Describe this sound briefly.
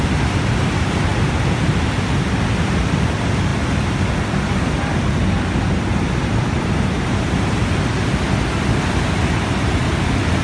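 Muddy floodwater of a swollen river pouring over a waterfall: a steady, loud rush of water with a deep rumble underneath.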